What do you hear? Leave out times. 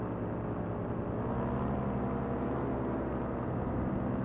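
Paramotor engine and propeller running steadily in flight.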